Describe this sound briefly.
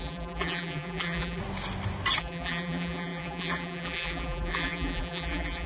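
Metal spoon stirring raw prawns and egg in a stainless steel bowl, clinking and scraping against the bowl over and over.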